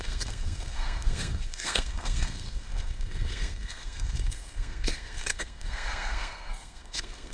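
Wind and handling noise on a chest-worn camera's microphone: a steady low rumble with light rustling and a few soft knocks, and no clear metal-detector tone.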